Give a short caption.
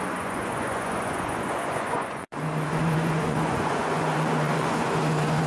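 Train running at the station: a low steady hum with overtones that swells louder, over wind noise on the microphone.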